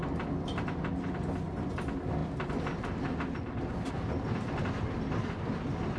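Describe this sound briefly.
Hankai Tramway Mo161 tram running, heard from inside the car: its nose-suspended (tsurikake) traction motors and gearing give a steady growling hum, over which come irregular clicks and rattles from the wheels on the track and the old car body.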